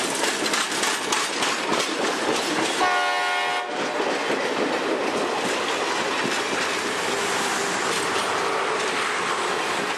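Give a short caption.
RJ Corman diesel locomotive sounding its multi-note air horn in two long blasts, a short one and a long one, the grade-crossing signal.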